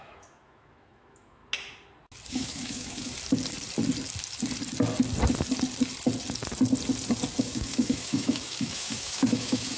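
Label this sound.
frying onions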